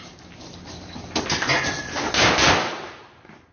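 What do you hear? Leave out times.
Shot-timer start beep.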